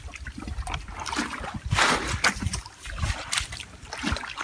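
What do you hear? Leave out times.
Shallow muddy water sloshing and splashing in short, irregular bursts as hands grope and feet wade through it.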